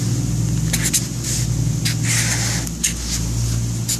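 Marker pen writing on paper: a run of short, irregular scratching strokes with brief pauses between them, over a steady low hum.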